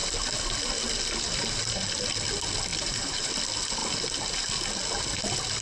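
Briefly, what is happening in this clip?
Underwater ambience picked up through a GoPro's waterproof housing: a steady low water rush with scattered faint clicks.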